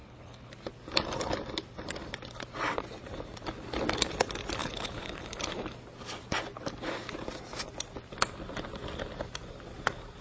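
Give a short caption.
Irregular handling noises: scattered clicks, knocks and scraping with some crinkling, coming in uneven clusters.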